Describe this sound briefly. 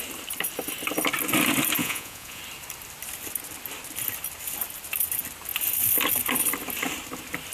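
Steel chain jangling and clinking in scattered bursts as it is handled and wrapped around a wooden post to anchor a raccoon trap.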